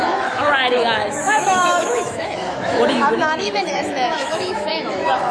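Chatter of many voices talking over one another in a busy room, with a short high hiss about a second in.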